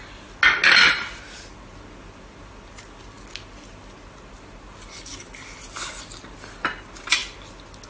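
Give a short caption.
Eating and handling of sea snail meat by hand: many small wet clicks and smacks. A few louder sudden clattering noises stand out.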